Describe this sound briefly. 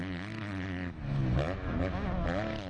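Several motocross bikes' engines revving hard and backing off as they ride the dirt track, their overlapping pitches rising and falling constantly.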